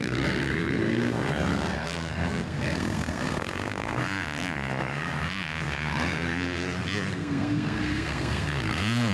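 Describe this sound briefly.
Honda four-stroke motocross bike engine racing on a dirt track, revving hard and shifting so that its pitch rises and falls again and again. Another bike's engine is heard alongside it.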